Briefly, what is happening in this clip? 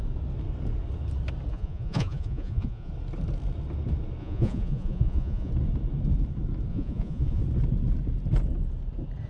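Ford F-350's 6.7-litre Power Stroke V8 turbodiesel truck running with a steady low rumble.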